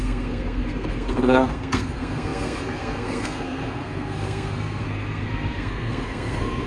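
John Deere 6155M tractor's six-cylinder diesel engine running steadily under way, heard from inside the cab as a low rumble.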